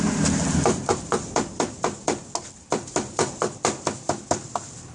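A cleaver chopping cooked pork head meat (snout, tongue, ear, cheek) on a chopping block for tacos. It strikes rapidly and evenly, about four chops a second, starting about half a second in and stopping about a second before the end.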